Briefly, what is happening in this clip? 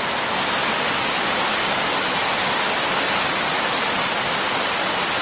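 Steady rush of a tall waterfall pouring down a rock face.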